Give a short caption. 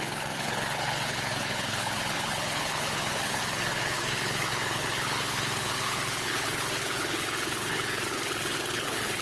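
Small engine of a walk-behind rotary tiller running steadily under load as its tines churn through wet, muddy soil.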